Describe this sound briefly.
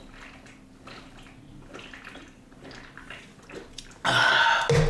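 Two men chugging beer from cans: faint, irregular gulping and swallowing.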